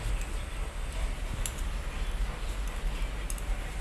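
A few faint clicks of knitting needles as stitches are worked, over a low steady hum; otherwise near silence.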